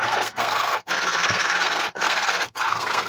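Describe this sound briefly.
Skateboard grip tape scraped hard along the edge of the deck with a metal tool, a rough rasping in long strokes with short breaks between them. The scraping thins and scores the grip tape along the deck's outline so it can be cut cleanly.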